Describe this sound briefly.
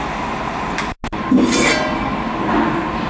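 Gas stove burner hissing steadily.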